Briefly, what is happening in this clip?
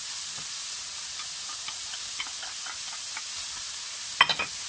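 Egg and diced vegetables sizzling in a wok as a wooden spatula stirs them: a steady frying hiss with scattered knocks of the spatula against the pan.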